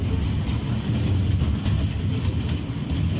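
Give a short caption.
Steady low rumble of an open-carriage tourist train running along, heard from inside the carriage.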